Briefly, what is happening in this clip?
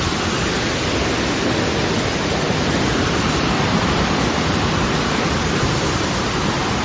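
Steady, loud roar of tornado winds and heavy rain.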